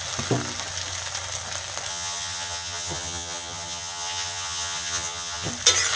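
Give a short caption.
Cracked wheat (daliya) sizzling and frying as it is poured into hot oil in a steel kadhai and stirred with a steel ladle.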